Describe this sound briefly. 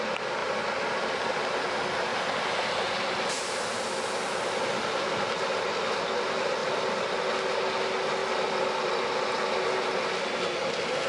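1992 Mack RD600 dump truck's EM6-300 six-cylinder diesel idling steadily, heard up close at the open engine bay.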